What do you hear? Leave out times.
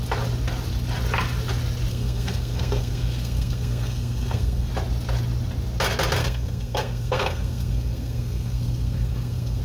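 Diced potatoes and sliced red onion sizzling as they fry in a skillet, with a spatula stirring them and clicking against the pan.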